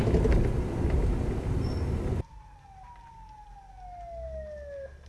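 A loud rushing noise that cuts off abruptly after about two and a half seconds. Then, quieter, an emergency vehicle's siren wails steadily down in pitch and stops abruptly about five seconds in.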